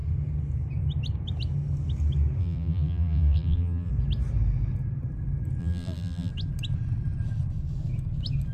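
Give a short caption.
Baby chicks peeping: short, high chirps coming singly and in quick runs, over a steady low rumble.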